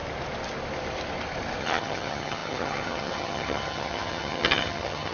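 A motor vehicle engine running steadily with a low rumble, with a couple of brief faint noises in between.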